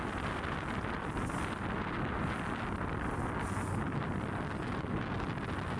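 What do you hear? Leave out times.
Steady, loud wind noise buffeting the microphone aboard a boat on choppy open water, with the boat's own running and water noise underneath.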